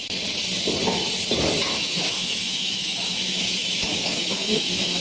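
Chicken pieces in sauce sizzling with a steady high hiss in a hot wok over a gas flame, as they are tossed and stirred with a metal ladle.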